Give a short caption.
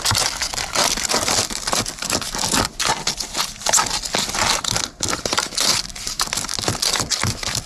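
A metal putty knife stirring and scraping a fast-setting crack-repair mortar in a plastic tub, a steady run of gritty scrapes and clicks.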